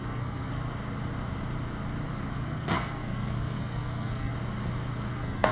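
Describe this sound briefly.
Steady noise of a commercial kitchen range hood's exhaust fan with a low hum, broken by a few sharp knocks of kitchenware.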